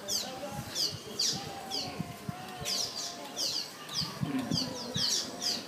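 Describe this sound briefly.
Birds chirping.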